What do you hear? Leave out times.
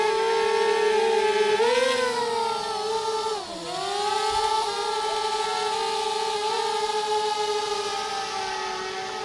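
DJI Mavic quadcopter's propellers giving a steady whining hum as it hovers and climbs.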